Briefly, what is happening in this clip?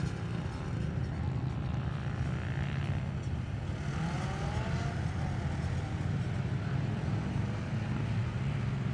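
Off-road vehicle engines running at a dune drag strip.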